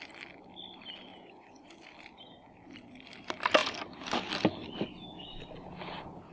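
Water poured from a plastic bottle into an AeroPress coffee maker, then the AeroPress shaken with the water inside. About three seconds in, sharp plastic knocks and sloshing set in.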